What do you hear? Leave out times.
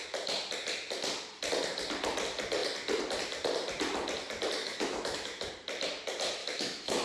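Tap dancing on a hardwood floor: a fast, continuous run of sharp taps and shuffles from tap shoes, with a few brief breaks.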